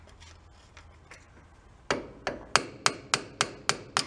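Hammer tapping a steel punch against a keeper inside an old tiller's cast-iron gearbox: a few light metal clicks, then about nine quick, sharp strikes starting about two seconds in.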